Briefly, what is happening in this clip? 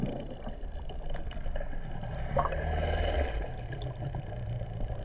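Underwater sound from a GoPro camera towed through the sea: rushing water and a low rumble, with a faint steady whine from the boat's engine carried through the water and occasional clicks.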